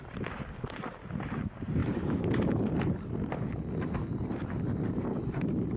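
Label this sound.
footsteps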